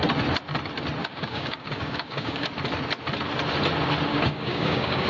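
Office document scanner running: sharp mechanical clicks about twice a second, then a steadier running sound of the feed mechanism.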